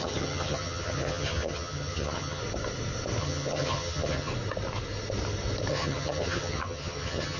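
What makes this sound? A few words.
stirring stick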